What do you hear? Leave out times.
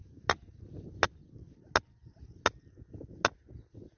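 A hammer driving a stake into the ground.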